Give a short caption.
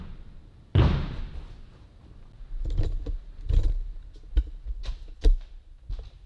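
Thuds of a person landing and stepping on a gymnastics spring floor.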